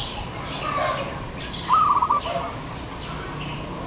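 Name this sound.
dove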